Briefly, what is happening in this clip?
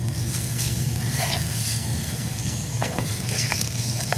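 Ground beef sizzling in olive oil in a small frying pan over a wood fire. A utensil scrapes and taps the pan as the meat is broken up and stirred.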